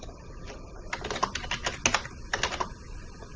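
Computer keyboard typing: a quick run of keystrokes, most of them packed between about a half and two and a half seconds in.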